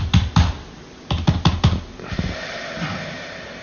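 Two short runs of sharp clicks, four or five in each, about a second apart, then a soft hiss that fades out.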